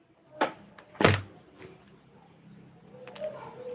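Two dull thuds a little over half a second apart, then scattered light clicks and rustling as a handheld phone is picked up.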